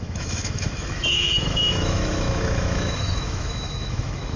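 A KTM Duke's single-cylinder engine running at low speed, with a vehicle horn honking twice in quick short blasts about a second in.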